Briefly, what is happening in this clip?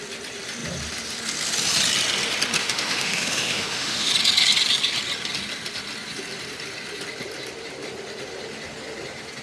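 Battery-powered Plarail toy Shinkansen trains running on plastic track: a steady small-motor whir with wheels rattling over the track joints.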